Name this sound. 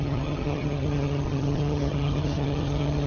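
machine hum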